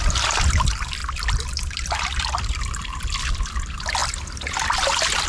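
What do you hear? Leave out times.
Shallow pool water sloshing, trickling and splashing irregularly as hands and arms grope under rocks in it.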